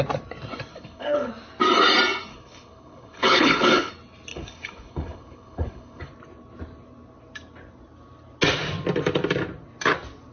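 Food-prep handling sounds: a knife, a bowl and utensils knocking and clinking on a plastic cutting board, in several short bursts, with a sharp knock about eight and a half seconds in.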